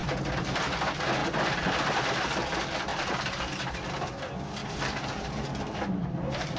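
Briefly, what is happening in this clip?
Heard from inside the cabin of a Peugeot 205 1.9 rally car at speed: the four-cylinder engine running hard, with loud road noise and a dense clatter of sharp clicks and knocks.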